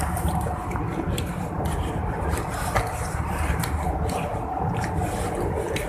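Footsteps on a concrete walkway, heard as light irregular clicks over a steady low rumble.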